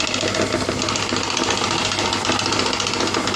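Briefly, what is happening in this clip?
Homemade belt-type cotton wick machine running steadily: a small electric motor driving its wooden rollers and rubber conveyor belt.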